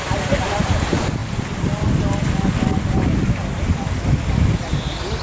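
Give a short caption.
Fountain water falling and splashing steadily in a loud, dense hiss.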